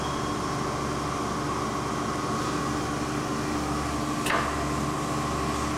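Chevalier CG-1440A universal cylindrical grinder running idle between cycles with a steady hum and steady tones. One sharp click about four and a half seconds in.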